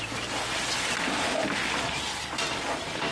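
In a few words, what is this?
ambience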